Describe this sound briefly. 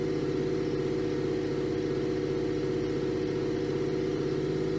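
A steady, unchanging hum with several held tones, with no breaks or changes.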